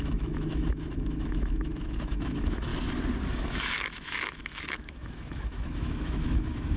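Speedboat engine running steadily under way, with a low rumble and wind buffeting the microphone. About three seconds in, a loud rushing hiss lasts a little over a second.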